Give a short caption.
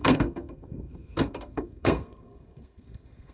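Hood of a 1998 Chevrolet Silverado pickup being lowered and pushed shut, with a few sharp metal clunks and latch clicks.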